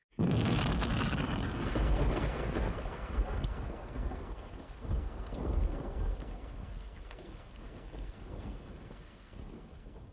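Thunderstorm: thunder breaks in suddenly and rumbles, loudest about two seconds in, then rolls on and slowly fades under steady rain.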